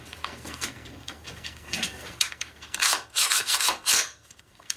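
Rubbing and scraping handling noises, a run of louder scuffs about three to four seconds in, then quieter.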